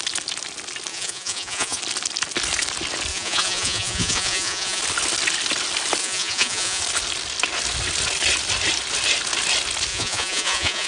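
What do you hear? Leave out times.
Eggs frying in hot oil in a large black wok: a dense sizzling and crackling that starts suddenly as they hit the oil.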